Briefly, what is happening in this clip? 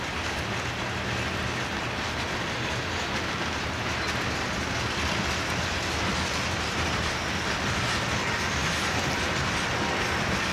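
BNSF freight train rolling past.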